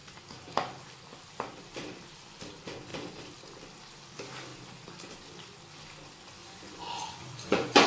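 Wooden spatula stirring tomatoes simmering in oil in a non-stick pan, with soft scrapes and taps against the pan over a faint steady sizzle. Near the end come two sharp knocks, the loudest sounds.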